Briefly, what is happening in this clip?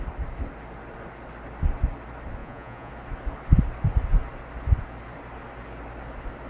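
A mid-1940s Westinghouse Power-Aire 16-inch desk fan with micarta blades, running with a steady rush of air over a faint motor hum.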